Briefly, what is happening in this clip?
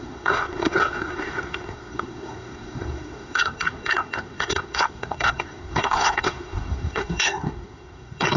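Kitchenware clinking and knocking, with irregular sharp strikes of utensils against dishes and pots, some in quick runs, over a faint steady hum.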